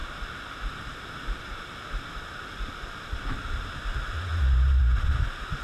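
Steady rushing of river water pouring over a low dam. About two-thirds of the way through, a low rumbling thump lasts about a second.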